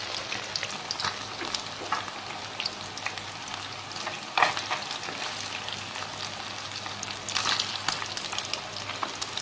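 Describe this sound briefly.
Breaded fish pieces deep-frying in hot oil in a pan: a steady sizzle crowded with sharp crackles and pops.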